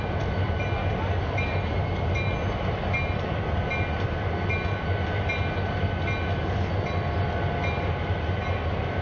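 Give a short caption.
Diesel locomotives running with a steady low rumble.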